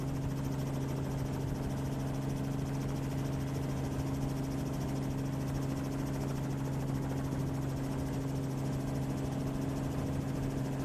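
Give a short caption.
Helicopter in flight, heard from on board.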